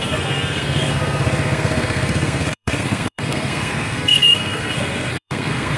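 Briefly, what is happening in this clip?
Steady traffic rumble on a city road.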